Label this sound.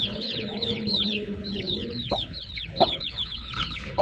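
chicken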